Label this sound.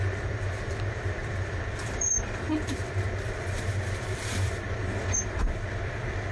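tap water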